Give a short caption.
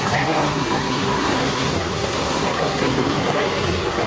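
Busy outdoor ambience: background voices over the steady hum of vehicle engines running.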